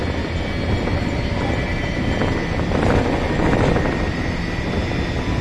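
Running noise inside a motor car of a JR 203 series electric train at speed: a steady rumble of wheels on rail, with the faint high whine of the traction motors and gears held on top, swelling a little about two and a half seconds in.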